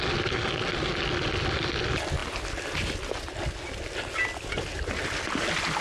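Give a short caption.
Canyon Grizl gravel bike's tyres rolling and crackling over a gravel track, with wind buffeting the microphone; the sound changes abruptly several times.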